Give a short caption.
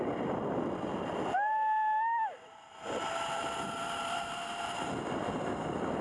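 Zip-line trolley running fast along the steel cable, with a steady rushing hiss of wind over the microphone.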